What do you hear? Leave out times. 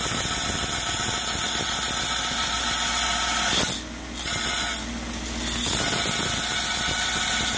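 Belt grinder running with a steel lawnmower-blade blank held against the belt, grinding down the rough-cut cleaver profile. The grinding is steady, with three short dips.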